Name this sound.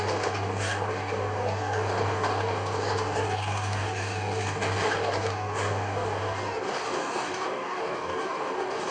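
drill press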